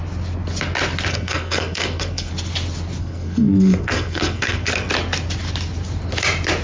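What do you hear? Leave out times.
Tarot cards being handled and shuffled: irregular clusters of crisp clicks and taps as the cards are riffled through and laid on the table.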